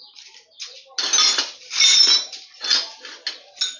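Metal clanking and clinking as a bicycle fork and a hand tool are handled, about five sharp clanks, the first about a second in.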